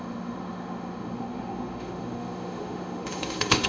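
Glass pot lid clattering and clinking against the rim of a stainless steel stockpot as it is lifted off, a quick cluster of knocks a little over three seconds in. Before that, a steady low hum comes from the kitchen while the pot boils under its lid.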